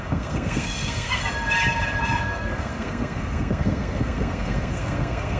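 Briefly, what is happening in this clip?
EMD GP38-2 diesel-electric locomotive, with its 16-cylinder two-stroke EMD 645 engine, rumbling at low speed as it pulls empty hopper cars, growing louder as it nears.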